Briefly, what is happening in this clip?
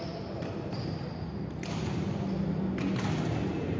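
Volleyball rally on a wooden indoor court: sneakers squeaking in short high chirps and the ball being struck several times, each hit a sharp smack that echoes in the large hall.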